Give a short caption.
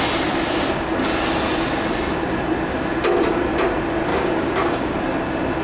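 Hands and a small hand tool working on a vintage metal fan.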